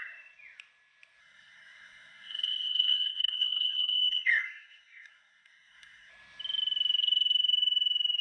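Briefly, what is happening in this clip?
Sirtu songbird singing loudly: about seven phrases with pauses between, each a held high whistle ending in a quick downward-sliding note.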